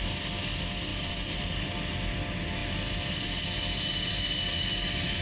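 Corded electric demolition jackhammer running continuously with its chisel bit driven into rock, a rapid, steady hammering as it breaks the stone.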